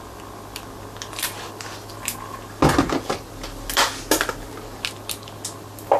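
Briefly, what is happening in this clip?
Salt and pepper grinder being twisted over an open plastic zipper bag: two spells of rapid grinding clicks.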